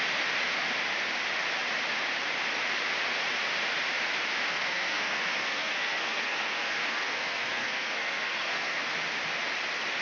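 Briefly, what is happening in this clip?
Rain falling steadily, a dense even hiss.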